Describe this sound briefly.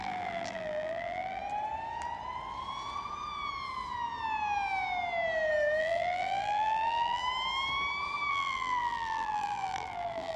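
Emergency vehicle siren wailing.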